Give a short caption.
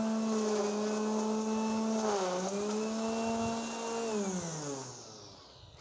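Corded electric string trimmer running with a steady motor whine.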